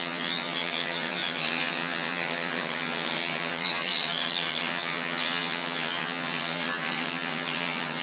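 Small birds chirping in short high calls, a few at the start and a cluster about three and a half seconds in, over a steady rushing outdoor background noise.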